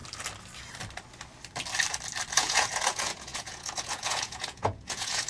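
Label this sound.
card pack wrapper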